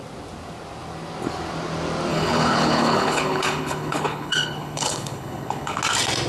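Handling of a metal-bodied handheld wireless microphone. A scraping rub swells and fades around the middle as the metal mesh grille is screwed back onto the head, followed by a run of light clicks and short metallic clinks as the parts are handled.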